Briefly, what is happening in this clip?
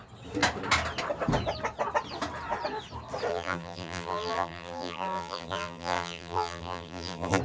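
A flock of domestic chickens clucking and calling without pause, many short calls overlapping.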